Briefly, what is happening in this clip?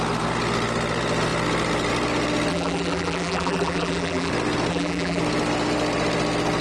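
Tractor engine running steadily and loud.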